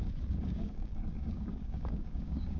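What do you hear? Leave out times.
Bicycle riding over a bumpy dirt trail: the bike rattles and knocks over the rough ground, with wind rumbling on the microphone.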